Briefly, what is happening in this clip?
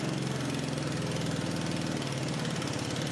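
Small Honda engine running steadily on wood gas from a gasifier, driving an alternator.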